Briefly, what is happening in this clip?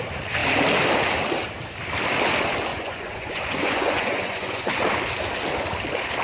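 Small lake waves washing against the shore.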